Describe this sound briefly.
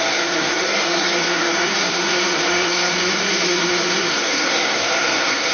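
Yamaha 125Z single-cylinder two-stroke engine at full throttle through the gears. The pitch wavers during the launch.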